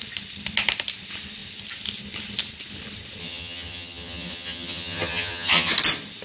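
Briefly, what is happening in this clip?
Metal tools and parts being handled on a metal lathe: scattered clinks, taps and knocks.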